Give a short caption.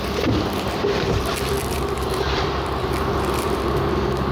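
A few soft knocks and handling noises as someone moves out of a truck's rear cab.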